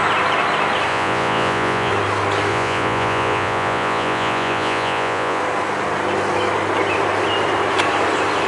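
Woodland ambience: a steady background hiss with faint, scattered bird chirps and a single sharp click about seven and a half seconds in.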